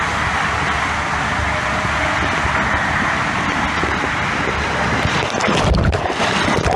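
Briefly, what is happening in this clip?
Water rushing around a rider sliding through an enclosed water slide, a steady wash of noise.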